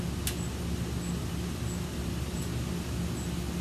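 Steady low mechanical hum with a faint hiss, and a single faint click about half a second in.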